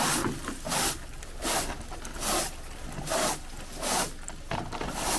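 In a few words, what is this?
broom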